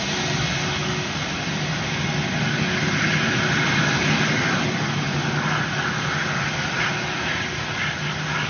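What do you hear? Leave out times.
Airbus A320-232's IAE V2500 turbofan engines at taxi power.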